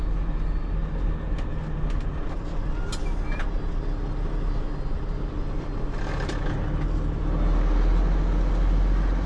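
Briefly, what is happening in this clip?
Heavy tanker truck's diesel engine running with steady road rumble, heard from inside the cab while driving.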